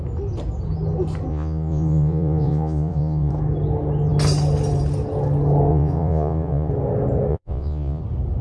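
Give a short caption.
Birds chirping in short, quick repeated series over steady outdoor background noise.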